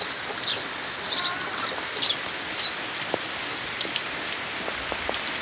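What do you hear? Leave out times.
Steady rain falling on trees and open ground, an even dense hiss.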